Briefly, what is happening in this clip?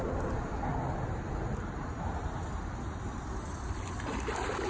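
A hooked fish thrashing and splashing at the water's surface.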